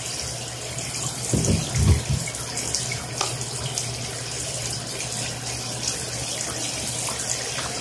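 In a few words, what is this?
water pump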